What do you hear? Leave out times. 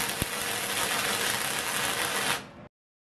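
MIG welding arc: two short bursts.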